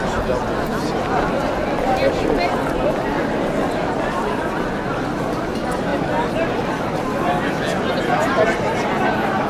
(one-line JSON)
{"title": "night streets, Venice - night walk", "date": "2015-05-06 22:46:00", "description": "spring night, people talking, stony streets, walking ...", "latitude": "45.43", "longitude": "12.33", "altitude": "6", "timezone": "Europe/Rome"}